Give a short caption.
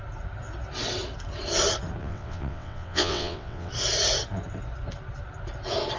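A man breathing hard through the mouth: faint, irregular puffs of breath.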